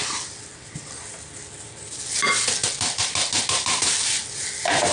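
Wheat flour poured from a plastic bowl into a glass mixing bowl: a faint soft sliding at first, then about halfway in a quick run of sharp taps, about five a second, as the tipped bowl is knocked and shaken to empty it, with a few more taps near the end.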